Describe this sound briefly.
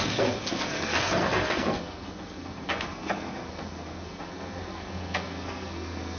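Hyundai Robex 290LC-9 excavator loading demolition rubble into a steel dump-truck bed over a steady diesel engine hum. Broken concrete and brick crash and rattle into the bed in several loud bouts.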